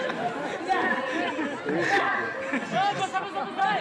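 Speech: several voices talking at once, with a hall-like echo.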